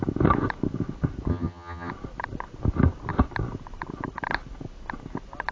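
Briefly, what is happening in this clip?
Footsteps of hikers walking on an asphalt road with heavy backpacks.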